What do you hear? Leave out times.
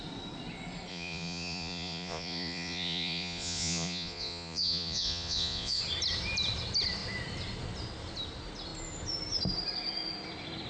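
Several songbirds singing in the distance.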